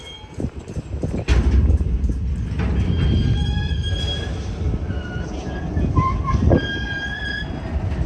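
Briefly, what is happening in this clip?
Loaded freight train of open-top hopper cars rolling through a road grade crossing: a steady low rumble of the wheels, with clicks as they cross the rail joints and brief high wheel squeals now and then.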